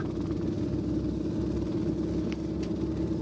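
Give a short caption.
Steady engine drone of the motor vehicles that follow a bike race.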